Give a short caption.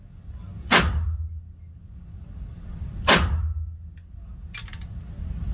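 Pistol shots on an indoor range.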